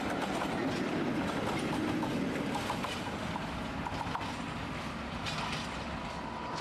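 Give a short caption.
Deltic diesel locomotive passing at speed with a train of coaches.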